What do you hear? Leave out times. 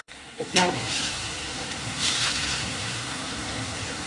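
Dosa batter sizzling steadily on a hot cast-iron dosa pan, with a few faint clicks.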